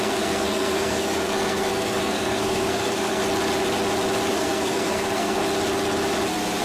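Ferrari's 2022 Formula 1 power unit, a 1.6-litre turbocharged V6 hybrid, idling steadily at one pitch. Near the end it rises to a slightly higher idle and holds there.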